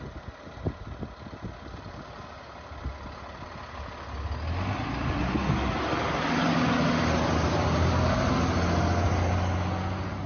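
Fire engine's engine running as it approaches and drives past close by, growing loud about four and a half seconds in, with tyre and road noise.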